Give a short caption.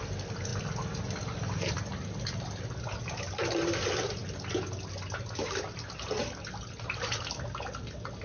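Sewage water sloshing and splashing in a manhole as a worker moves and works in it, with a few louder splashes, over a steady low hum.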